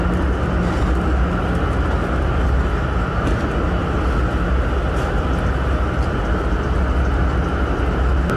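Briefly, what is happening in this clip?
Osprey 2000 ferry's engines running underway.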